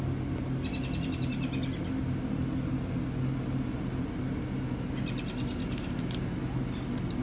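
A small bird chirping in two short, rapid trills, about half a second in and again about five seconds in, over a steady low hum.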